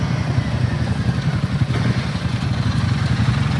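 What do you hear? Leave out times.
Royal Enfield Himalayan 450's single-cylinder Sherpa 450 engine running at a steady note.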